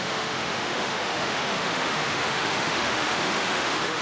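Steady rush of river water pouring over a low dam.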